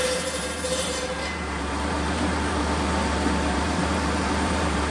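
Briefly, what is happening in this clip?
Tractor-driven buzz saw cutting sawmill slabs and pole wood into firewood. The large circular blade bites through the wood over the steady drone of the Kubota B7100's three-cylinder diesel and the spinning blade. The first part is one long run of cutting, and in the later part the blade makes several shorter cuts with brief let-ups between them.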